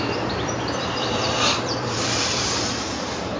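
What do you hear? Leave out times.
Steady outdoor background noise with a low hum, and short high bird chirps now and then.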